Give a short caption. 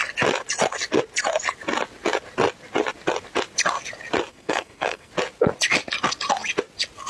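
Crushed ice being chewed close to the microphone.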